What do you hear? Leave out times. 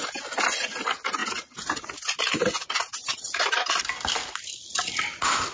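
Cleaning the dismantled plastic housing and engine of a 1982 Poulan 1800 chainsaw by hand: a few separate knocks and rattles of parts being handled.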